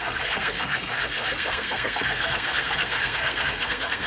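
A small motorized sanding tool running steadily against a 3D-printed PLA shell, grinding it flat.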